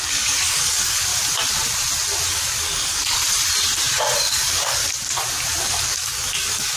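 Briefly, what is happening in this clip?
Spoonfuls of nendran banana and coconut batter frying in hot oil in a nonstick pan.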